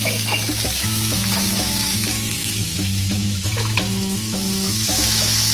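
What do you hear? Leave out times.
Sliced onions and red peppers sizzling in hot olive oil in a pan, with a wooden spatula stirring them and clicking against the pan now and then.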